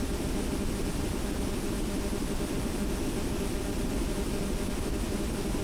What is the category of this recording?
Soundscapes > Nature